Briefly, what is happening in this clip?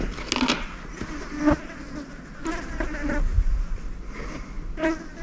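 Flies buzzing close to the microphone in short passes, with a few sharp clicks and knocks from handling a plastic oil bottle and funnel.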